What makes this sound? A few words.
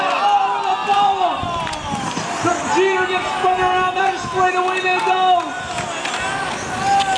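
RC car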